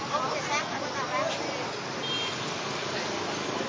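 Steady roadside traffic noise with faint background voices of people talking, mostly in the first second and a half.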